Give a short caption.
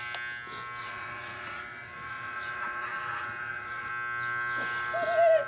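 Electric hair clippers buzzing steadily as they cut a boy's hair.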